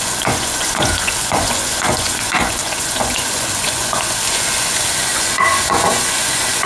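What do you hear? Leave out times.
Semolina pancake batter shallow-frying in hot oil with a steady sizzle, while a metal spoon taps and scrapes against the pan in frequent sharp clicks.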